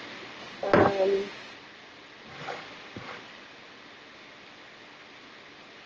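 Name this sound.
sniffing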